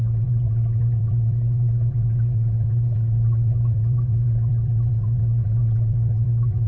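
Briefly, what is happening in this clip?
Steady low hum of a 55-gallon aquarium's filter running, heard from underwater inside the tank, with a faint wash of moving water and scattered small ticks.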